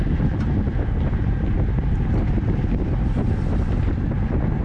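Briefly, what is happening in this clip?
Steady wind rush on a road bike's camera microphone while riding at about 24 mph.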